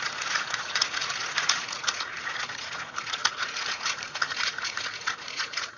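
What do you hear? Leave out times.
Plarail toy C12 steam locomotive's small motor and gears whirring as it hauls five container wagons around plastic track, with a steady clatter of clicks from the wheels and gearing.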